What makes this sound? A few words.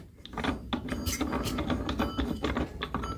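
chainsaw clutch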